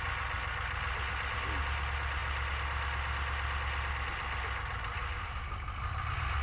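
Chevy truck's 6.2-litre V8 diesel idling shortly after a hard cold start. Its low rumble swells for a couple of seconds midway and again near the end.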